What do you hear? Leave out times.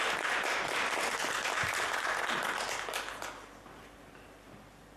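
Audience applauding.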